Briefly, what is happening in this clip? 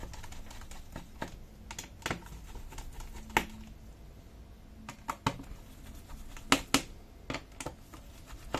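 Scattered light clicks and taps of a small screwdriver loosening the screws on a Lenovo ThinkPad X1 Carbon's plastic bottom cover, in irregular bursts.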